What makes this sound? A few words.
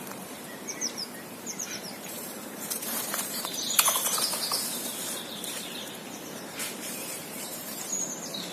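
songbird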